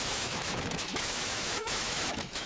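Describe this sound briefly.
Loud, distorted rushing and rustling noise from a body-worn camera's microphone, rubbed and buffeted by the wearer's movement while officers storm in and grab a man.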